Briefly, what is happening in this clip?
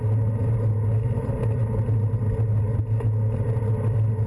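Steady, loud rumble of a bicycle rolling over city pavement, heard through a handlebar-mounted GoPro Hero 2: road vibration and wind on the camera.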